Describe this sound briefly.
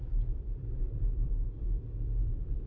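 Steady low rumble of wind and road noise picked up by a bicycle-mounted GoPro while riding.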